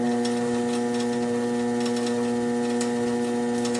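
Steady electric hum of a potter's wheel motor running, with faint irregular ticks over it.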